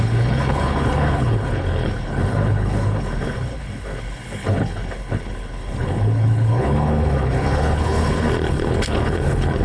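Side-by-side UTV engine running as it drives slowly along a dirt trail, easing off around the middle and picking up again about two-thirds of the way in.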